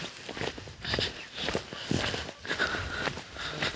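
Footsteps of a person walking along a hill path at a steady pace, about two steps a second.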